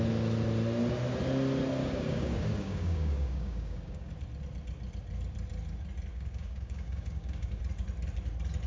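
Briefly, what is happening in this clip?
Air-cooled VW Type 1 flat-four (90.5 x 78.5 mm, about 2 litres, Weber 48 IDA carburetion, W130 camshaft) running through a Sebring-style exhaust.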